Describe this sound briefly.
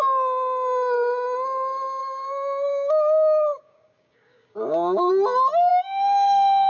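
A white wolf howling.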